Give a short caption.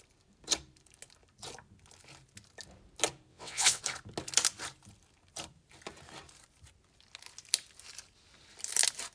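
Slime being squeezed and stretched by hand, giving runs of sharp little crackling pops and clicks.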